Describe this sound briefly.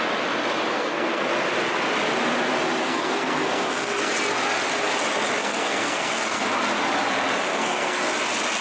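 A pack of street stock race cars lapping the track, their V8 engines running hard together in a loud, steady, unbroken din.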